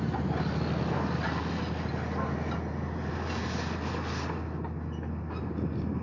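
Komatsu PC200-7 excavator's six-cylinder diesel engine running steadily, a loud low drone.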